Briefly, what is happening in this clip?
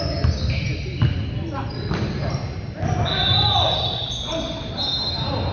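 A basketball bouncing on a hardwood gym floor during play, with players' voices and shouts echoing in a large hall.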